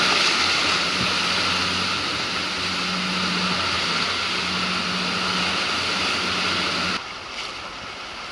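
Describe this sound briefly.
Boat's engine running with a steady low hum under the loud rushing hiss of churning water around the hull.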